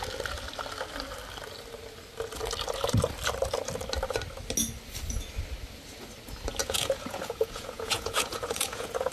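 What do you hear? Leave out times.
Liquid pouring and dripping into a container.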